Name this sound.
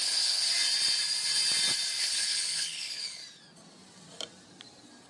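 circular saw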